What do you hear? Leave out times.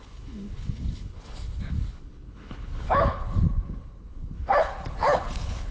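Squirrel-hunting dog barking treed at a squirrel up a tree.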